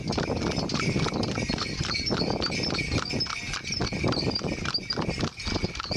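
Hooves of two cart horses clip-clopping on a paved road, a rapid, irregular stream of hoof strikes as the pair pulls the cart along.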